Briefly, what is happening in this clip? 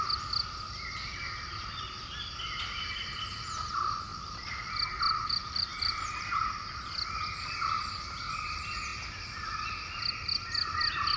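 Forest ambience: a steady chorus of small calling animals.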